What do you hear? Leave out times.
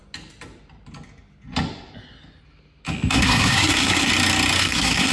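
Cordless impact wrench with a 24 mm socket driving a nut tight on a tow bar mounting bolt.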